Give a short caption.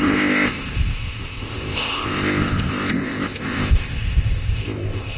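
Dirt bike engine revving hard on a bumpy grass-and-dirt track, its pitch repeatedly climbing and dropping back as the rider works the throttle and shifts.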